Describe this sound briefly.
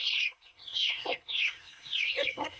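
Chicks peeping rapidly, a dense run of short high peeps that fall in pitch, with a hen's low clucks among them.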